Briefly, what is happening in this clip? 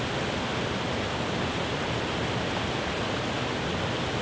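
Water rushing down a small cascading waterfall over rock ledges, a steady, unbroken rush.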